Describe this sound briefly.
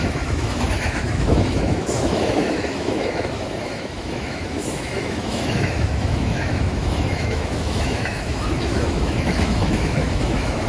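Long CSX freight train of double-stack intermodal well cars and autorack cars rolling steadily past close by: a continuous rumble of the cars with the clickety-clack of wheels passing over rail joints.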